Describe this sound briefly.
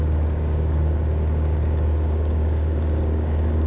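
Single-engine Grumman light plane's piston engine and propeller running steadily at takeoff power during the takeoff roll, heard from inside the cockpit as an even, low drone.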